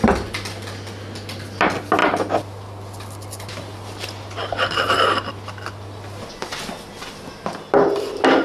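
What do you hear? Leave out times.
Steak sizzling loudly in a frying pan.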